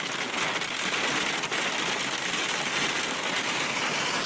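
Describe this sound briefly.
Hail pelting a car's roof and windscreen, heard from inside the car: a dense, continuous clatter with a few sharper hits standing out.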